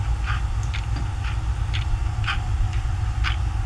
Bolton Hill, Baltimore, MD, USA - Clock in Carter